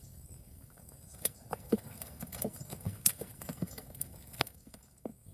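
A run of irregular sharp taps and knocks for a few seconds, starting about a second in and loudest three times, over a steady low rumble.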